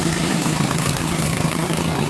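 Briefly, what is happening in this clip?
Gold dredge's engine running steadily with a fast, even low beat.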